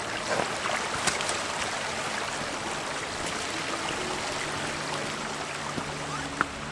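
Shallow mountain stream running over rocks, with a few sharp clicks from steps on the stones, most near the start and one more about six and a half seconds in.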